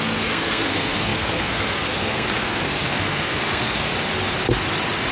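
Waterfall and water cascading down stepped stone weirs: a steady, even rush of falling water, with a single sharp click about four and a half seconds in.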